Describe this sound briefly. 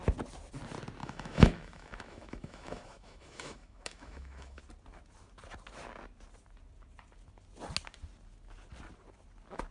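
Sneaker being laced by hand: rustling of shoelaces and fabric with a handful of sharp, irregular taps and knocks.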